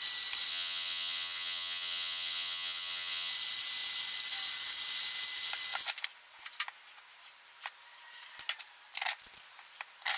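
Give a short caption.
Small clicks and taps of hand tools and metal cable fittings being handled while a welding cable's connector is fitted.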